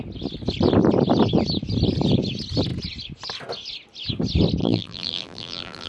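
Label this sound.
food preparation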